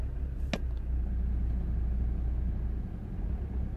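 2.0 CDTI four-cylinder diesel engine of a Vauxhall Astra J idling steadily just after a restart, still warming up, heard as a low rumble from inside the cabin. A single sharp click sounds about a second in.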